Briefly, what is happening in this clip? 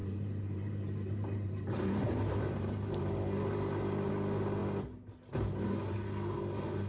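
Fisher & Paykel WL8060P1 top-loading washing machine starting up abruptly from quiet and running with a steady motor hum.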